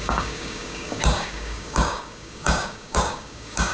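Metal measuring spoon knocked against a stainless steel mixing bowl about six times, sharp clinks roughly two-thirds of a second apart, to shake sticky tomato paste off the spoon.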